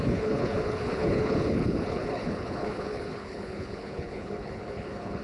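Diesel multiple unit running while stopped at the platform: a steady mechanical hum with two held tones, over wind rumbling on the microphone.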